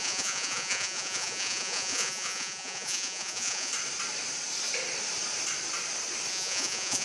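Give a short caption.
Automatic bottle-packing machine running: pusher arms and chain conveyors clatter with repeated sharp knocks over a steady hiss.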